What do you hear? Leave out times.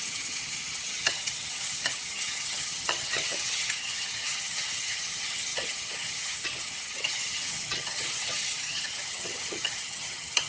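Chopped onion, garlic and curry leaves sizzling in hot olive oil in a stainless steel saucepan, with sharp clinks of a metal spoon against the pan as they are stirred now and then.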